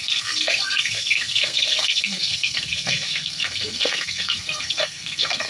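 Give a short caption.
Small whole fish frying in oil in a metal wok.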